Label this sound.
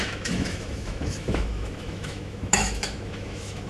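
cocktail shaker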